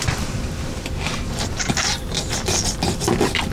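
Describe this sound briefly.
Fillet knife cutting through a small whitefish on a hard plastic case: scattered scrapes, taps and clicks of the blade and of the fish being handled, over a faint steady hum.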